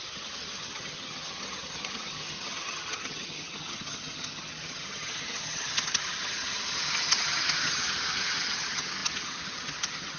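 Micro Ace N-gauge Meitetsu KiHa 8000 series model diesel railcar set running on model track. Its hiss grows louder as it approaches, peaks about seven seconds in and then fades, with scattered sharp clicks.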